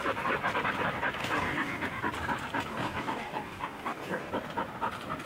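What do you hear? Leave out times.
A hunting dog panting in quick, even breaths, faint.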